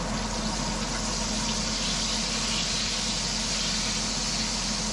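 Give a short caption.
Food frying in a hot pan.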